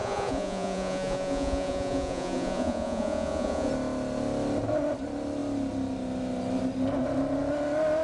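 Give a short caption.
Ford Mustang race car's V8 engine at race pace, heard onboard. Its pitch climbs through the gears, drops away under braking for corners, and jumps sharply on the downshifts.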